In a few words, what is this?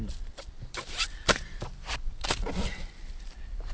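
wind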